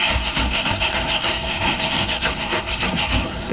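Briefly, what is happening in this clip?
Chef's knife chopping garlic cloves on a wooden cutting board: a fast run of taps and scraping strokes.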